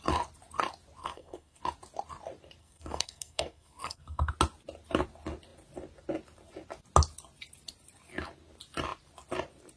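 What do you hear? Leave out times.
Close-miked biting and chewing of a chunk of white chalk: many sharp, irregular crunches and snaps, with softer chewing between bites.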